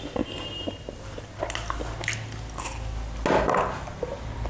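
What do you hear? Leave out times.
Close-miked chewing and crunching of imarti, the crisp, syrup-soaked fried sweet.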